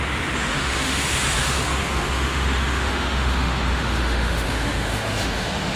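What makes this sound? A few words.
traffic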